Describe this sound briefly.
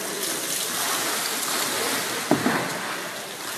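Water splashing from kayak paddles and a kayak roll in an echoing indoor swimming pool hall, with a steady wash of water noise.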